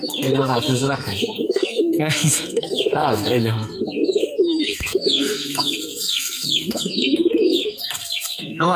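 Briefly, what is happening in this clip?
Domestic pigeons cooing continuously, a low rolling chorus.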